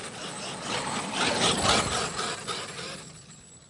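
Traxxas X-Maxx electric RC monster truck running hard through snow on Monster Claws tires: motor and drivetrain noise mixed with the gritty churn of the tires throwing snow. It is loudest about two seconds in, then fades as the truck moves away.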